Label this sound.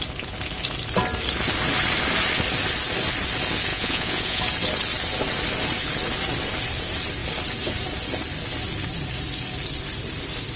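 blender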